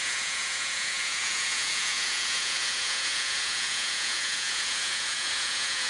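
Skil corded hammer drill running unloaded at full speed, held on by its trigger lock: a steady whine over a hiss. Near the end the whine starts to fall as the lock is released and the drill spins down.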